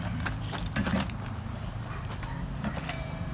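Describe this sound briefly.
Scattered light knocks and clicks of boards, bricks and tools being handled.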